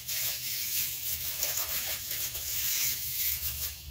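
Thin clear plastic wrapper crinkling and rustling as a plastic utensil is worked out of it.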